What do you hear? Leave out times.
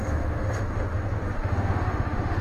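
Motorcycle riding at low speed: the engine runs steadily under a heavy rumble of wind and road noise on the bike-mounted microphone, with a few brief knocks.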